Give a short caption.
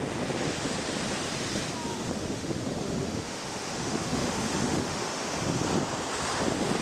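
Small sea waves breaking and washing up a sandy beach.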